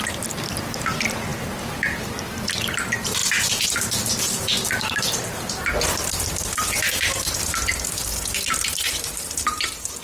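Water dripping: many irregular drops over a faint low rush of running water. The drops thin out and fade until only a few single drops remain near the end.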